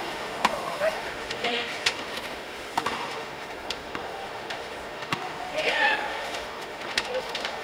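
Tennis ball being hit by rackets and bouncing on a hard court during a rally: sharp, separate pops a second or two apart over a faint crowd hum, with a short burst of voices about six seconds in.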